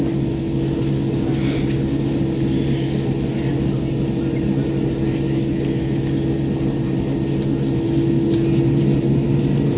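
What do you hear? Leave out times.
Cabin noise of an Airbus A321-231 with IAE V2500 turbofan engines running steadily at low power.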